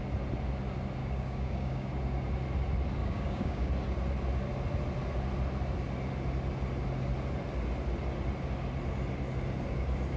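Steady low engine hum with an even drone and no breaks, over a faint outdoor city background.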